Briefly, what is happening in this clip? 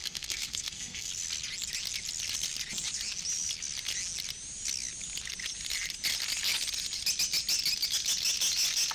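Recorded swiftlet lure call ('suara inap', baby swiftlet sound): a loud, dense, unbroken chatter of high twittering chirps and rapid clicks. It is the kind of call played in swiftlet houses to draw swiftlets in to roost and nest.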